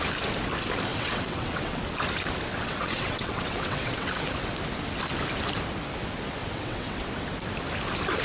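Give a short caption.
Red deer hinds wading in shallow water: faint splashing and sloshing steps in several short bursts over a low steady hiss.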